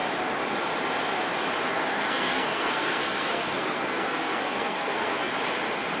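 Airliner jet engines running, a steady rushing noise with a faint high whine over it.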